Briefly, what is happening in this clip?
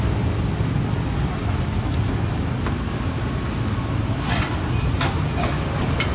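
A steady low rumble.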